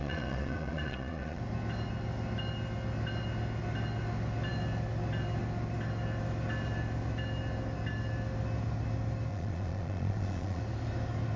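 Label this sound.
freight train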